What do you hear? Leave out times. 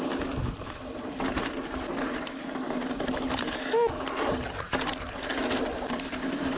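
Scott Spark 960 full-suspension mountain bike (CYC Photon electric conversion) descending a rough dirt trail: tyres rumbling and crunching over the dirt, with chain and frame clattering and sharp knocks over bumps and roots. A steady hum runs underneath.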